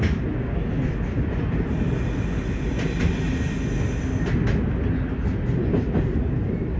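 Class 104 diesel multiple unit running along the line, heard from the driving cab: a steady low rumble of engine and wheels, with a few sharp clicks as the wheels pass rail joints.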